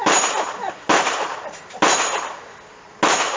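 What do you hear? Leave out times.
Gunshots on a shooting range.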